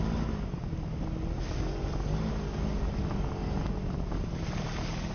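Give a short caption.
Polaris RZR side-by-side's engine running under load while driving through mud, its pitch rising and falling several times as the throttle is worked.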